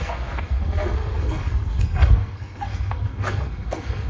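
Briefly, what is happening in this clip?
Footsteps on a hard tiled floor, a dozen or so irregular steps, over a steady low rumble.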